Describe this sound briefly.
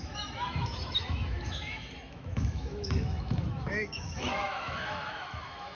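Basketball being dribbled on a hardwood gym floor during play, repeated low thuds, under spectators' voices and shouts that echo through the gym.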